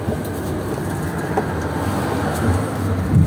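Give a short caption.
Tram running, heard from inside the front of the car.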